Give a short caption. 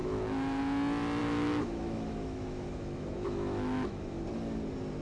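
KTM 890 SMT's LC8c parallel-twin engine under way.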